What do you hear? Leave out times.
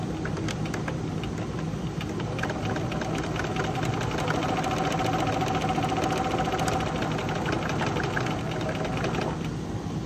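Domestic electric sewing machine stitching a quarter-inch seam around a small fabric patch pocket, running in long stretches with short pauses.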